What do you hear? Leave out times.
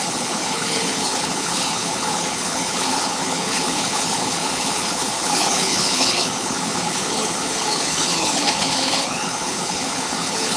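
Handheld rotary tool running at steady speed with a carving burr grinding into a block of hard cedar. A steady motor whine sits under the cutting noise, which swells each time the burr bites into the wood.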